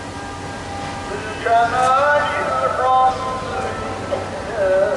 Muezzin of Kalenderhane Camii, Slowing down the rush
Afternoon ezan from this old mosque hidden behind decrepit city walls in Fatih. The muezzin is singing with a miraculous slowliness and procrastination, hereby countering the citys ubiquious rush.